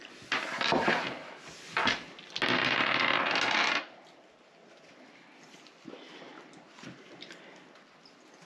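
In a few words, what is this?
dice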